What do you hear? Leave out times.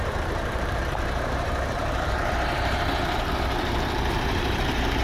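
MAN TGX 480's D26 diesel engine idling steadily, a low, even running sound.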